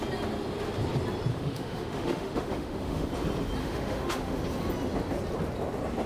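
Running noise heard inside a JR East 201 series electric train car: a steady rumble of wheels on rail, with a few sharp clacks as the wheels cross rail joints.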